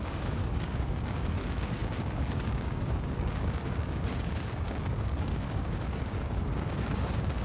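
Royal Enfield Bullet's single-cylinder engine running hard at speed, heard from the rider's seat under heavy, steady wind buffeting on the microphone.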